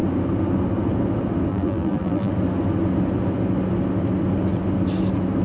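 A car driving, heard from inside the cab: a steady low engine hum over continuous road and tyre noise.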